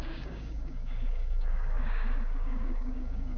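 A pause with no speech: only a steady low hum and faint hiss from the recording, swelling slightly in the middle.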